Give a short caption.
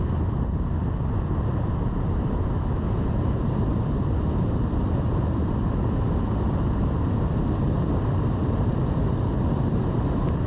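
Car driving along a sealed road: steady rumble of tyres and wind noise.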